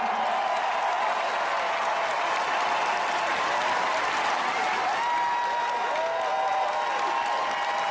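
Large arena crowd applauding, a steady even sound of many hands clapping, heard through a played-back broadcast.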